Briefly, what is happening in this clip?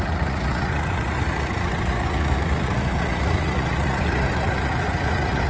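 JCB 214 Series 3 backhoe loader's diesel engine running steadily at low revs while the machine moves slowly.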